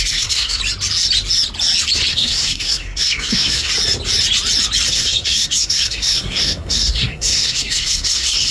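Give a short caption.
A flock of budgerigars chattering and warbling without a break, a dense mix of quick chirps and squeaks.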